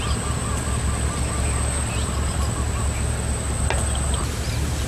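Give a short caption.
Outdoor ambience at a pond's edge: a steady low rumble.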